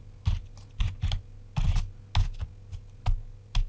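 Typing on a computer keyboard: about a dozen separate keystrokes at an uneven pace, a few a second, as a line of code is entered.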